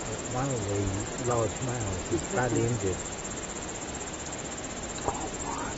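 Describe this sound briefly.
A cricket-type insect trilling.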